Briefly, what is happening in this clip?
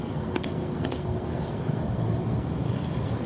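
Dry fallen leaves crackling in scattered sharp ticks as they are stepped on, over a quiet outdoor background.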